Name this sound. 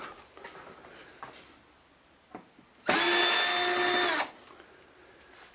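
cordless drill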